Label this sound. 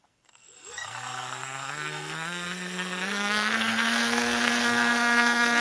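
model airplane motor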